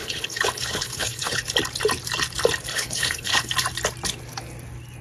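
Beef stock poured in a stream into the hot inner pot of an Instant Pot over sautéing onions, splashing with many quick bubbly plops, over a faint steady low hum. The pour thins out near the end.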